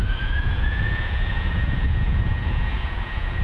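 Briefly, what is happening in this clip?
Jet airliner's engines spooling up to takeoff thrust for the takeoff roll.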